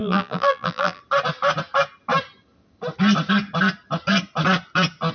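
Domestic geese honking: a rapid series of short honks, about four a second, in two runs with a brief pause about halfway through.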